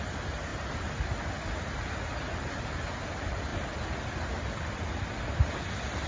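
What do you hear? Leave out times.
Steady splashing hiss of pond fountains, their jets falling back into the water.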